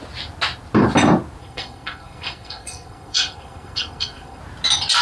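Scattered metallic clinks and clicks of hand tools and engine parts being handled on the cylinder head of an air-cooled VW engine, with two louder clunks about a second in and another near the end.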